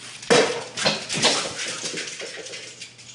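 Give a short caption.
French bulldogs scuffling and running on a hardwood floor, with many small clicks and knocks.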